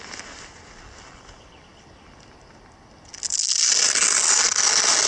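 Hook-and-loop (Velcro) strip on the Terra Nova Laser 20 Elite backpack's top collar being pulled apart: a loud rasping tear lasting about two seconds, starting about three and a half seconds in, after quiet handling of the fabric.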